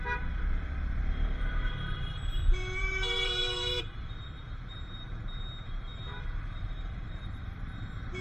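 Vehicle horns honking in dense motorcycle and car traffic: a horn blast of about a second starting about two and a half seconds in, a shorter blast near the end and a brief toot at the start. Under the horns runs a steady hum of engines and road noise.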